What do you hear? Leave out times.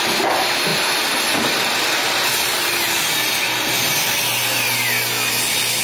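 Table saw running and cutting a plywood sheet, with a steady dense whirring noise.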